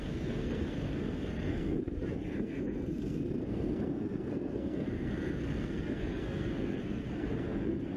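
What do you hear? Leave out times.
A 9 hp go-kart engine running hard, heard from on board the kart. Its note swells and eases several times as the driver accelerates down the straights and lifts for the corners.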